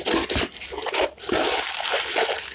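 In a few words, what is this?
plastic bag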